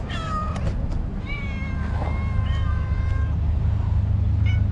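Stray cats meowing: one meow in the first second, then several cats calling over each other for a couple of seconds, and a short meow near the end, over a steady low hum.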